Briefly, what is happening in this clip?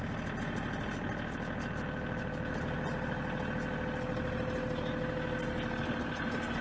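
Kioti compact tractor's diesel engine running steadily, its loudness and pitch shifting a few times.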